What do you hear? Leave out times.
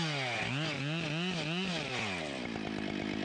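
Husqvarna 572XPG two-stroke chainsaw: the throttle is blipped a few times, the engine drops back to idle.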